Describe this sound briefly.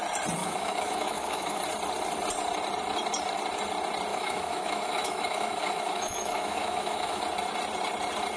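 Pillar drill press motor running steadily with a constant whine while drilling a hole through a flat steel bar, with a few light knocks.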